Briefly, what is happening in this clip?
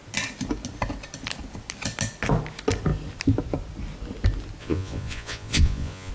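Irregular metal clicks and knocks from a C-clamp valve spring compressor and the cylinder head held in it being worked and turned by hand.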